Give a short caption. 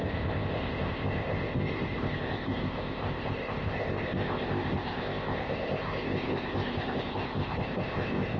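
Trenitalia regional passenger train's coaches rolling past on the track, wheels running on the rails.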